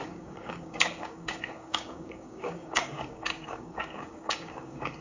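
Close-up chewing of crunchy battered fried chili pepper, with crisp crunches coming about twice a second.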